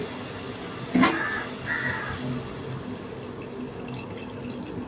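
Water poured from a jug into a nonstick pan of sautéed mushrooms, a faint steady splashing. A short knock comes about a second in.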